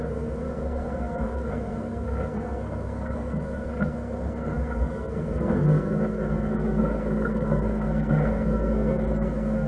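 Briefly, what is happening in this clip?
A motor cruiser's engine running steadily under way: a constant drone over a low rumble.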